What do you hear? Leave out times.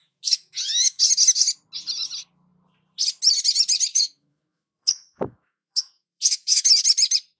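Sogon (brown-throated sunbird) singing.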